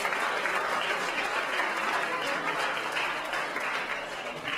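Audience applauding, thinning out toward the end.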